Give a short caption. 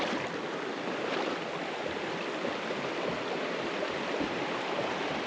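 Shallow creek riffle rushing over rocks, a steady hiss of running water. A few brief louder surges break in.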